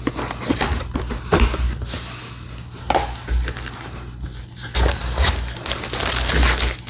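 A camera box being opened and unpacked by hand: packaging rustling and crinkling, with a few sharp taps and knocks as the box and its contents are handled.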